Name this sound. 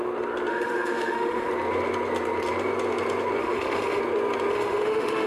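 stand mixer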